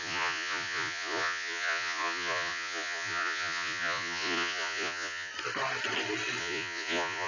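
Pot of gum bubbling at a boil over a wood fire: a steady wet hiss full of small irregular pops.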